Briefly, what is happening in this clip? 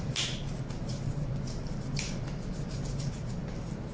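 Hands kneading sticky homemade cold porcelain dough, with three sharp wet smacks as the dough and palms pull apart.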